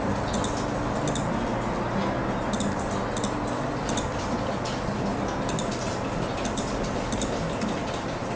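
Computer mouse clicking now and then, short faint clicks at irregular intervals, over a steady low hum and hiss of microphone or room noise.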